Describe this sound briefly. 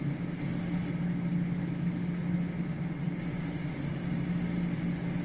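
Mother cat purring steadily while nursing her newborn kittens, a continuous low rumbling purr that swells and eases slightly with her breathing.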